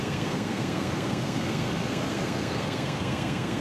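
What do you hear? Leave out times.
Waterfall plunging through a narrow rock gorge: a loud, steady rush of water.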